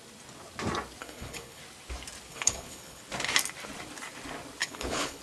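Small metal parts handled by hand as a threaded lamp stem is screwed into a model dynamo's metal base: irregular clicks, taps and short scrapes, with no steady rhythm.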